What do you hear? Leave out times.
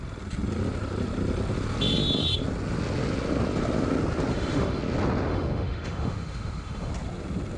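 Bajaj Pulsar NS200's single-cylinder engine running as the motorcycle is ridden, with wind rumble on the handlebar-mounted microphone.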